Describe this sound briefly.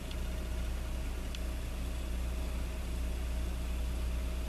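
A steady low hum with an even hiss over it, unchanging throughout.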